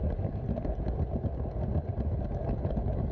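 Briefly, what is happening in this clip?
LEGO train running on plastic track, heard from a GoPro riding on the train: a steady loud rumble and rattle of the plastic wheels and the jostled camera, with occasional sharper clicks.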